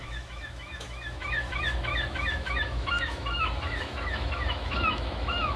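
Many birds calling in short, quick, overlapping chirps over a steady low rumble, with a sharp click just after the start.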